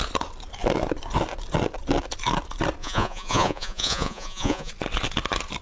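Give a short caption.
Freezer frost being bitten off in chunks and chewed close to the microphone.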